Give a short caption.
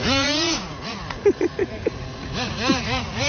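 Radio-controlled car's motor revving in a run of short bursts, each rising and falling in pitch.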